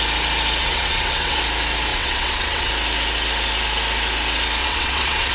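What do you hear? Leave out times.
High-pressure sewer jetter running steadily.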